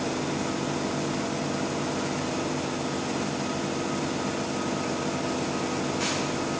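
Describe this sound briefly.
20 W Raycus fiber laser marking machine running steadily while it engraves a logo black into stainless steel: a constant hum with several steady tones over a hiss.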